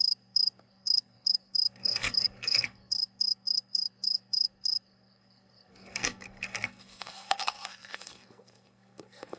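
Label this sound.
insect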